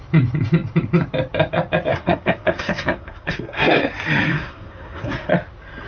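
A man laughing: a long run of quick chuckles for about three seconds, then a louder breathy laugh about three and a half seconds in.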